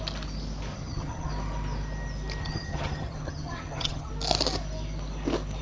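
Close-up mouth sounds of someone eating rice with her fingers: scattered wet chewing clicks and lip smacks, with a louder burst of smacking about four seconds in as a handful of rice goes into the mouth.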